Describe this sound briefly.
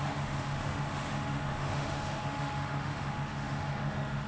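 Claas Lexion 8900 combine harvester running under load while harvesting grain: a steady drone of engine and threshing machinery with several steady engine tones.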